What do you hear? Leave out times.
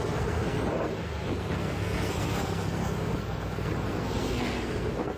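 Motorcycle engine running steadily while riding, with wind rushing over the microphone.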